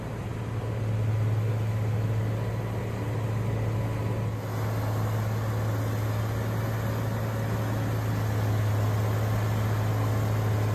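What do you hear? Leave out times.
Tub grinder grinding round hay bales, its engine running under heavy load with a steady low drone. The drone eases briefly a few times as the load changes.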